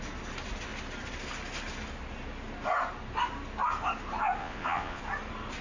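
A dog barking in a quick run of about seven short barks, starting about two and a half seconds in, over a steady background hiss.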